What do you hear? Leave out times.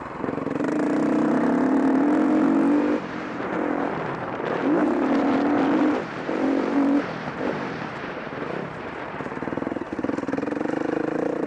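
KTM 350 SX-F motocross bike's single-cylinder four-stroke engine, heard from a camera mounted on the bike, ridden hard on a dirt track: the revs climb in repeated surges and drop back between them as the rider works the throttle through corners and straights.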